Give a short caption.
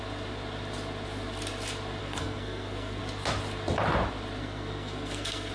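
A steady low hum with faint clicks of a spatula working soft fudge in a paper-lined tray.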